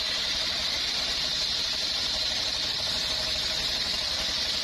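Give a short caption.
Circular sawmill blade ripping lengthwise through a hard johar log, a steady high-pitched cutting whine over the machine's engine running.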